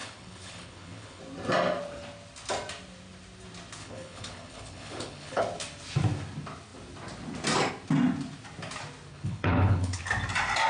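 Spatula knocking and scraping in a non-stick frying pan on a gas burner: a string of separate clinks and knocks a second or two apart, with a quicker flurry of clinks near the end.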